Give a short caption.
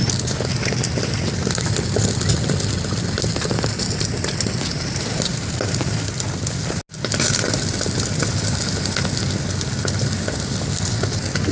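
Open wood fire crackling, with frequent small pops.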